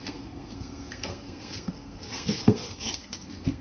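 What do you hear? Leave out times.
Fingertip taps and small clicks on the glass touch-control panel of a Teka DDI 90 downdraft hood.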